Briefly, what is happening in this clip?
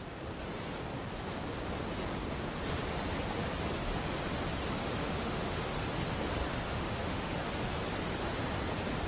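Rushing water in three spliced recordings.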